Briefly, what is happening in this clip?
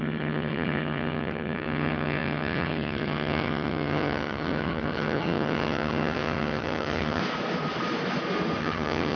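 Four-engined Airbus A340 jetliner climbing out after takeoff and passing overhead.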